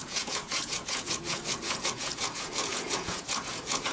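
A rapid, even rasping or ticking rhythm of about six short strokes a second, steady in pace and level.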